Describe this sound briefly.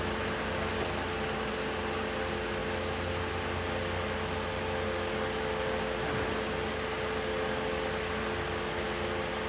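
Heavy demolition machinery running steadily: a constant mechanical hum with a fixed whine and no crashes or impacts.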